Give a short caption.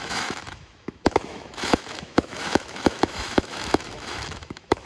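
Aerial fireworks launching and bursting in quick succession: dozens of sharp bangs, with a continuous crackle between them from glittering stars.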